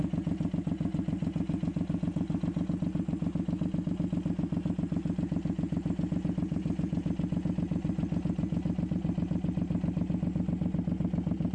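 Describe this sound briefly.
A cruiser motorcycle on the road speeds up, its engine pitch climbing in several sweeps through the gears.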